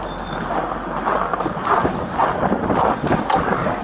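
Footsteps crunching through packed snow in irregular steps, with a sharp knock near the end.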